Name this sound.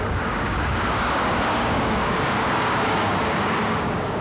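highway traffic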